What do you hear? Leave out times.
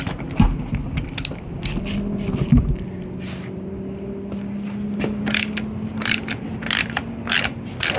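Hand ratchet wrench clicking in quick runs as it is swung back and forth, unscrewing an exhaust manifold stud from an aluminium cylinder head by two nuts locked together on the stud. Now and then a sharper metal knock from the socket and tools.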